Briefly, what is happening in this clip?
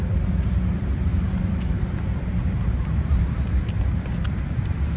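Outdoor ambience: a low, steady rumble with a few faint ticks.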